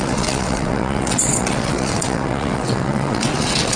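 Chopped almonds being sprinkled onto crushed baked puff pastry in a steel bowl: a few faint soft ticks and rustles over a steady low hum.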